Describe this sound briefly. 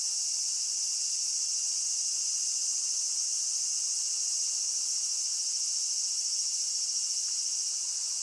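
A chorus of cicadas singing steadily and loudly, a continuous high hiss that does not let up.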